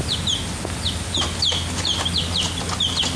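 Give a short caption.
Young Ameraucana and olive egger chicks peeping faintly.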